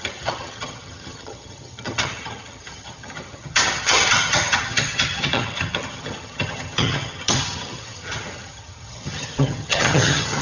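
Clicks and knocks of bolt hardware being handled and fitted against a diamond-plate truck toolbox, with a quick run of clicks in the middle and a sharper knock a little after.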